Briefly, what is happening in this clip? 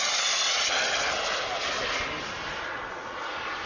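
Miniature jet turbine of a large radio-controlled jet plane flying past.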